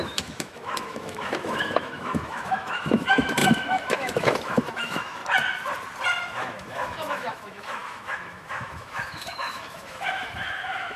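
Puppies yipping and whining in short, high-pitched calls while play-fighting, with scattered knocks and scrapes.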